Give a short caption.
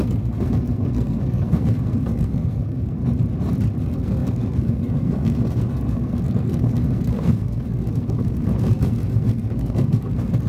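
Car driving along a sandy dirt track, heard from inside the cabin: a steady low rumble of engine and tyres on the unpaved surface.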